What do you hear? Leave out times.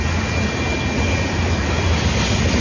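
Freight train of open-top hopper cars rolling past: a steady rumble of steel wheels on rail with a faint, thin wheel squeal throughout.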